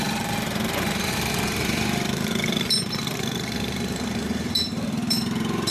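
A motor vehicle's engine running steadily at idle, with a few short sharp ticks about halfway through and near the end.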